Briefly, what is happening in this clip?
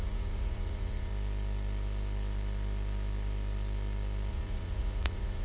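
Steady electrical mains hum and buzz.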